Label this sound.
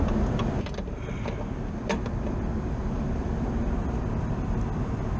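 machinery rumble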